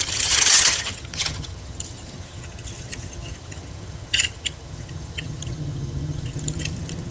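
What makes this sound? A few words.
plastic bag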